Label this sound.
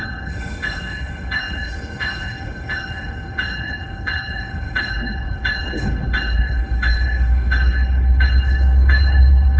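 train bell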